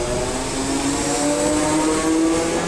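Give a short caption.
Class 315 electric multiple unit pulling out of the platform, its traction equipment whining in several tones that rise steadily in pitch over a rumble of wheels as the train gathers speed.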